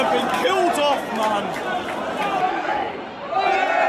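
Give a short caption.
Football crowd in a stadium stand.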